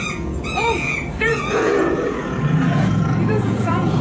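Recorded animal calls and growls played from an exhibit's speakers: short pitched cries early, a rough burst about halfway, and a low growl in the last second and a half.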